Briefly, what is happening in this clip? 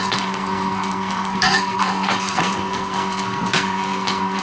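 Light clinks and taps of dishes, scattered irregularly over a steady hum.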